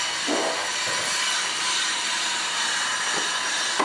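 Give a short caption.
Steady hiss of shop noise.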